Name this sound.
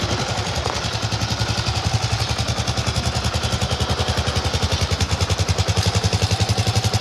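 motorcycle engine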